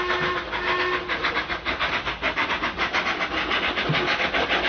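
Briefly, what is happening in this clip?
Industrial saddle-tank steam locomotive working hard under load with rapid exhaust beats, growing louder as it approaches.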